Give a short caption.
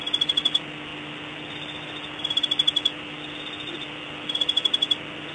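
Night chorus at a waterhole.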